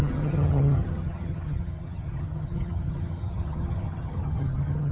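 Ferrari 599 GTZ Nibbio Zagato's V12 engine heard from inside the cabin while driving, its note climbing in the first second, then running steadily.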